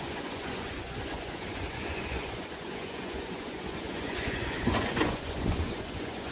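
Strong thunderstorm wind gusting, with a few gusts buffeting the microphone about five seconds in.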